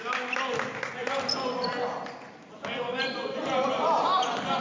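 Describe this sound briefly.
Indoor basketball gym during play: voices of players and spectators echoing in the hall, with a basketball bouncing on the hardwood court.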